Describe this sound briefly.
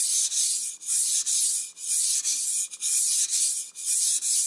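A chef's knife being sharpened on a wet whetstone.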